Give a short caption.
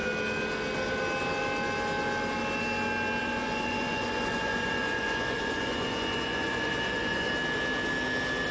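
UH-1 Huey helicopter's turbine engine winding up: a loud whine over a rushing noise, its several tones slowly and steadily rising in pitch.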